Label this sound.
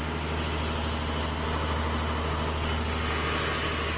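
boat engine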